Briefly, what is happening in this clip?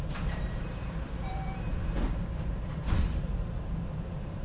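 Inside a JR West 225 series electric train standing at a platform: a steady low hum.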